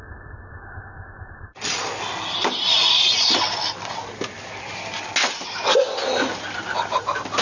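Boxed plastic toy lightsabers striking each other in a mock duel: several sharp knocks and taps, the loudest two about five and six seconds in. The first two seconds are muffled with a low hum.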